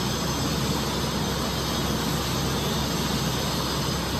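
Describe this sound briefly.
A loud, steady rushing noise with a low hum beneath it.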